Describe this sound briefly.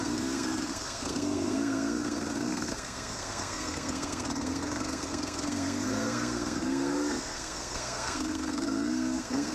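Enduro dirt bike engine running as the bike is ridden, its revs rising and falling with the throttle.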